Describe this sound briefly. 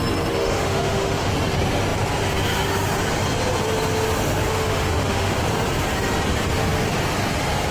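Steady indoor shopping-mall ambience: an even low rumble of air handling and crowd noise, with faint distant tones drifting in and out.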